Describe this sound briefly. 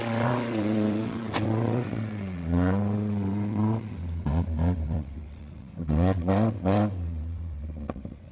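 Lada Niva 4x4 engine working under load through deep mud.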